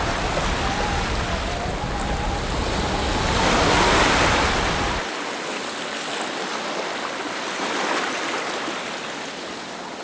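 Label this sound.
waves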